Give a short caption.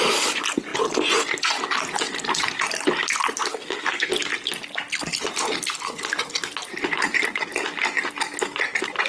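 Close-miked eating of spicy jjamppong noodle soup: wet slurps of noodles and broth and chewing, with many small clicks and a few longer slurps.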